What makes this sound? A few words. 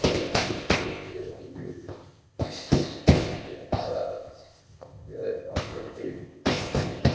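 focus mitts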